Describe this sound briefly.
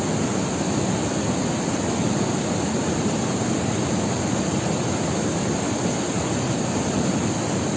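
Steady rush of a fast mountain river or stream, an even unbroken noise.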